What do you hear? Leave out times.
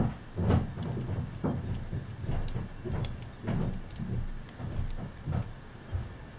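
Close handling noise of the small black plastic frame and flex ribbon cable of a GoPro Hero5 Session: fingers rubbing and bumping the parts, with faint light clicks.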